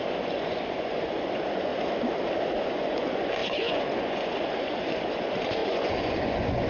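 Stream current flowing steadily, a low rushing of water, with a short louder noise about three and a half seconds in.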